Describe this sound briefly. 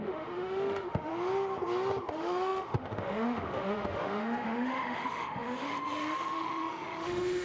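Nissan S13 drift car with a 2JZ straight-six engine revving hard while sliding sideways, its tyres squealing and skidding.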